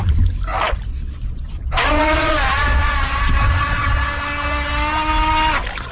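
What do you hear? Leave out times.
Mini electric RC speedboat's motor whining.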